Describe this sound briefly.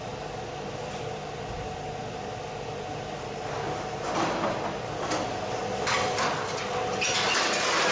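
A steady mechanical hum under a rushing noise that comes and goes.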